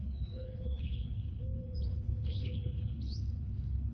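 Steady low rumble of a vehicle driving slowly along a paved road, with birds chirping several short times over it.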